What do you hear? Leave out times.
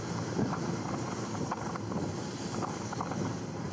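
Steady engine and road noise of a moving vehicle heard from inside, with wind buffeting the microphone and frequent small rattles.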